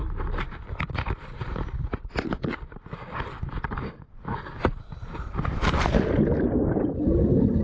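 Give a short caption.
A boat engine running at a steady, unchanging drone.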